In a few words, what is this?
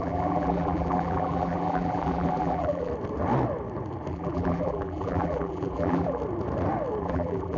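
outboard engine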